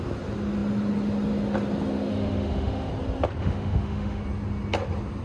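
Street ambience: a steady mechanical hum over a low rumble, with three short sharp clicks about one and a half, three, and four and a half seconds in.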